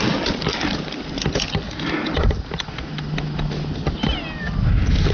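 A black kitten stuck in a tree meowing, with one clear falling cry about three-quarters of the way through. Scattered sharp clicks and knocks are louder than the cries.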